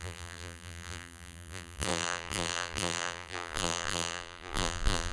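Handgun shots fired rapidly, eight of them, starting about one and a half seconds in, mostly in quick pairs; each is a sharp crack with a short echo.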